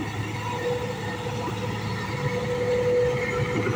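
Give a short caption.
Komatsu GD535-5 motor grader's diesel engine running under load as the grader drives forward, with its blade scraping and pushing loose laterite gravel. A whine comes and goes over the engine's steady hum, and the sound grows louder as the machine comes close.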